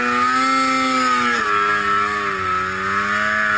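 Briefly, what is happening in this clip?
Snowmobile engine running hard through deep powder, its pitch wavering with the throttle.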